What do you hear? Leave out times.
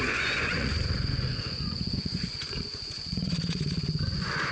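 Leopard growling and snarling at a spotted hyena over its kill, in long runs of low, rasping, pulsed growls.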